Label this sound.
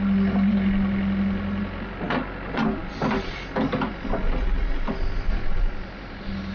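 backhoe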